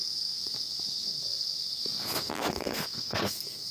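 Crickets chirring steadily in a high, even drone. About two and a half seconds in, a short loud rustle as a bag or cloth bundle is handled, and a light knock just after.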